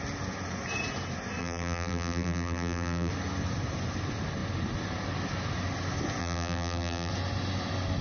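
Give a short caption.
Caterpillar 320 excavator's diesel engine running steadily as it digs and loads soil into a dump truck.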